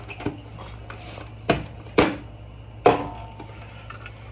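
A motorcycle side cover being pressed back on and snapping into place: a few sharp snaps and knocks, three loud ones spaced about half a second to a second apart, the last with a brief metallic ring.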